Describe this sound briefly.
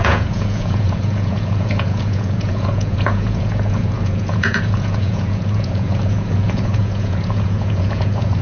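Sauce simmering in a steel pot under a steady low hum, with sharp clinks and knocks from the glass lid and a wooden spoon against the pot.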